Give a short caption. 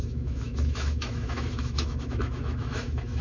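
Double-edge safety razor scraping through lather and stubble on a shaved scalp: faint, irregular rasping strokes during an against-the-grain pass.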